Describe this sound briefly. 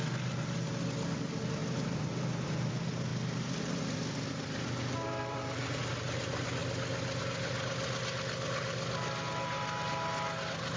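Freight train with several diesel-electric locomotives passing close and drawing away, engines running steadily under the rumble of wagons rolling on the rails.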